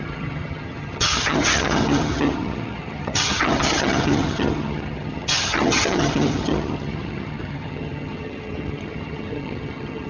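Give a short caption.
Pneumatic box-packaging machine cycling.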